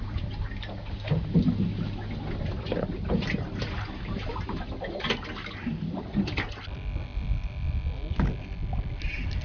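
Sea water lapping and splashing against a small fishing boat's hull, with scattered knocks and clicks from handling gear aboard. A faint, steady high whine comes in about six and a half seconds in.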